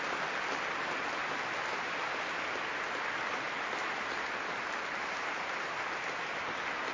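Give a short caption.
Audience applauding.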